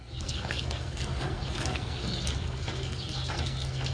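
Birds chirping: many quick, short chirps overlapping densely, starting about a third of a second in, over a steady low hum.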